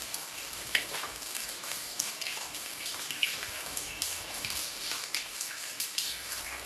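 Rain dripping and pattering off a concrete floor slab: scattered, irregular drops ticking over a faint steady hiss of rain.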